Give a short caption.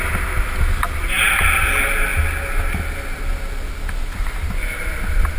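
A climber's hands and shoes knocking and scuffing on an indoor climbing wall, picked up by a helmet-mounted GoPro HD Hero.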